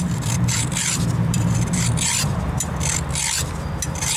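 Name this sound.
metal file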